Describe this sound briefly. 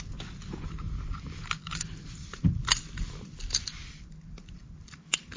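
Scattered clicks, knocks and rustles of a small caught fish being handled and unhooked with pliers on a boat deck.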